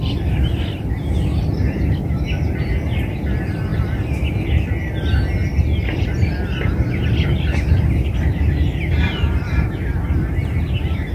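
Many short bird chirps and calls over a steady low background rumble.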